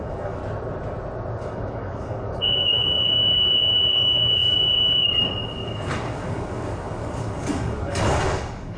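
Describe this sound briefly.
Inside a Santiago Metro Line 6 car stopped at a station.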